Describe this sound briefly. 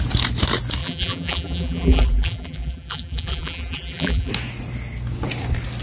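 Wire-mesh fish basket being handled, its wire clicking and rattling irregularly.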